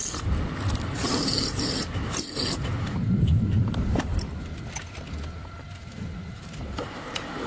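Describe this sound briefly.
Milling machine spindle running while a drill bit cuts into a metal workpiece, with repeated scraping and metallic clatter from chips and handling of the part.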